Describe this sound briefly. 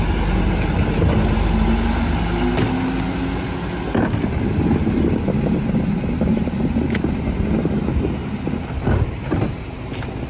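Peterbilt garbage truck with a New Way rear-loader body running at the curb, with a steady engine and hydraulic drone. Plastic recycling carts bang against the rear hopper as they are tipped in by hand, giving about five sharp knocks spread through the stretch.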